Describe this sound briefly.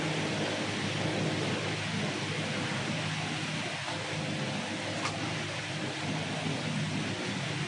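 Steady, quiet room noise with a faint low hum. A few faint short taps and scrapes come from a marker and wooden ruler working on a whiteboard.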